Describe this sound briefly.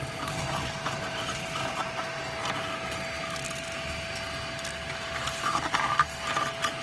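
Workzone 1200-watt ash and coarse-dirt vacuum switched on, its motor winding up within a moment to a steady whine over the rush of suction.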